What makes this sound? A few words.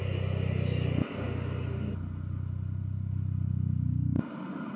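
drone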